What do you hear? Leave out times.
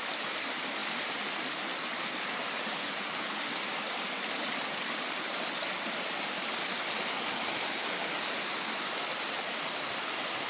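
Heavy rainwater runoff rushing down a steep tarmac lane like a stream in flood, a steady rushing of water.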